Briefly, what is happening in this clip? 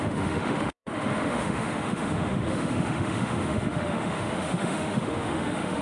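Passenger train running along the track, heard from onboard the coach: a steady loud running noise.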